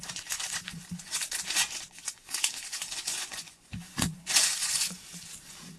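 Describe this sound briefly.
Black plastic bag torn open and crinkled by hand, in irregular rustling bursts.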